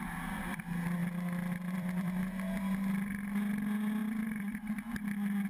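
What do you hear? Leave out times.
Suzuki sport motorcycle engine running under load, heard from the rider's seat.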